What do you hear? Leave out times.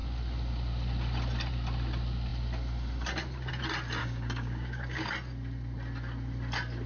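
SANY SY55C mini excavator's diesel engine running steadily.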